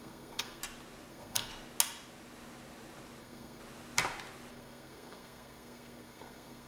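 Half a dozen sharp, irregularly spaced clicks and knocks as the plugs and leads of a lipo charger and a parallel charging board are handled, over a low steady hum.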